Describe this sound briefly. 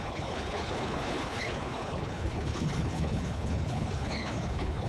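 A 750 mm narrow-gauge steam train running steadily along the line, heard from a passenger carriage.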